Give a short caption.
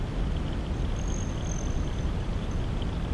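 Water from a small rock waterfall trickling and splashing steadily over stones, with faint high ticks of drips.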